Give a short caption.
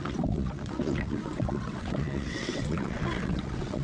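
Wind buffeting the microphone over small water sounds around a kayak hull at sea, with scattered light knocks and clicks.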